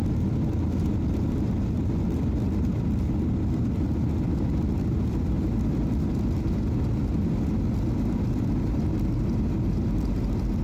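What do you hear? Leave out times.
Cabin noise of a Boeing 737-800 decelerating on the runway just after touchdown: a loud, steady rumble of its CFM56 engines and wheels.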